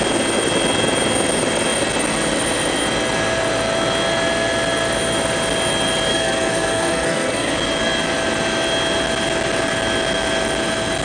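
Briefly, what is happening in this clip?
Bell 412 helicopter heard from inside the cockpit in flight: the twin-turbine engines and rotor drive running loud and steady, with several steady high whining tones over the noise.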